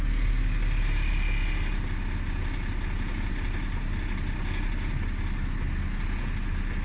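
Jaguar F-Pace engine idling just after starting. It settles from a slightly higher start-up level to a steady low idle about two seconds in.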